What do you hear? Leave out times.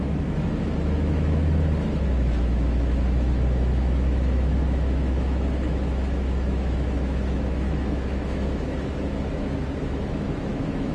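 A Scania N94UD double-decker bus running on the road, heard from its upper deck.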